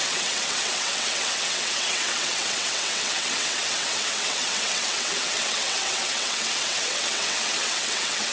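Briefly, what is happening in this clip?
Waterfall: water pouring down a rock face and splashing into a pool below, a steady, loud rushing.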